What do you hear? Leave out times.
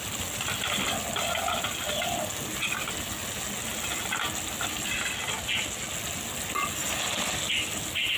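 Vegetable curry sizzling faintly in oil in an iron wok, with scattered sharp pops and spits.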